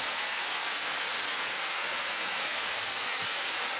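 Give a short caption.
Waterfall running, a steady, unbroken rush of falling water.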